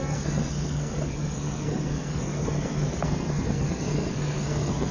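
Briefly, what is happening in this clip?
A boat's engine running with a steady low drone, mixed with wind buffeting the microphone and the wash of water.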